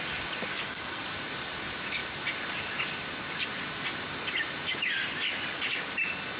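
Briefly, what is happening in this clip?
Birds chirping.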